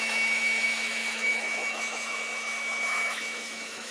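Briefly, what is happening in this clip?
Handheld electric blower spinning up, running steadily with a high whine over rushing air as it blows the dust out of a desktop PC case.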